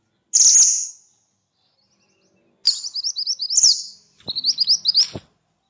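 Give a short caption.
Minivet calling.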